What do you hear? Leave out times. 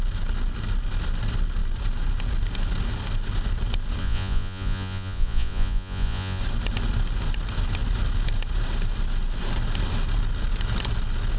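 Wind rushing over a trunk-mounted camera and the road noise of a moving 2008 Hyundai Sonata, a steady loud rumble.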